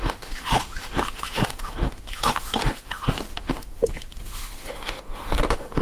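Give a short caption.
Soft freezer frost being bitten and chewed: a dense, irregular run of crunches and crackles.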